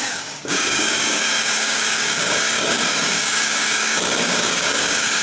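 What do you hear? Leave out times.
Electric hand mixer beating egg yolks and coffee in a bowl.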